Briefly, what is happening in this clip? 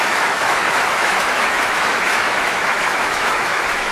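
Concert audience applauding: after a brief hush.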